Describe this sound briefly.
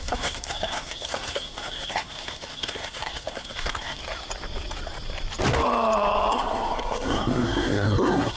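Farm animals calling.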